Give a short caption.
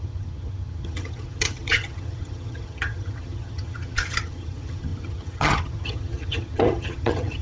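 Kitchen prep sounds: scattered sharp taps and clicks of a knife cutting canned ham on a wooden cutting board and a spoon clinking against a glass bowl while egg and onion are mixed.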